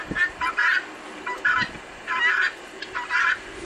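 Guineafowl calling: a run of about six short, harsh calls with uneven gaps.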